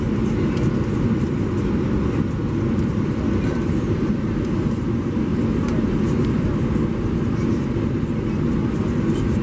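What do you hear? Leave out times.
Steady low rumble in the cabin of an Airbus A320-214 on final approach: its CFM56 turbofan engines and the airflow over the airframe, heard from a window seat over the wing.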